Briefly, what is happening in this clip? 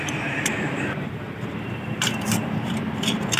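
Scattered light metallic clicks and clinks.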